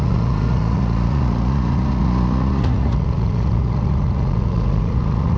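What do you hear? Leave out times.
Harley-Davidson Sportster V-twin engine running under way.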